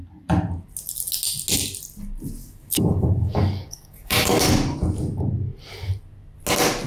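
A flat screwdriver scraping and prying at a microwave oven transformer's coil and core, in about three separate rasping strokes, the loudest a little past the middle, with one sharp click about two and a half seconds in.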